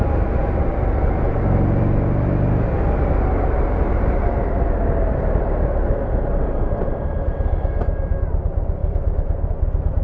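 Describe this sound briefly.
Buell XB12X Ulysses V-twin running under way with heavy wind rush on the microphone.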